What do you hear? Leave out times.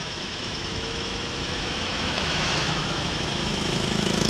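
Steady engine and road noise from a vehicle on the move, with wind on the microphone.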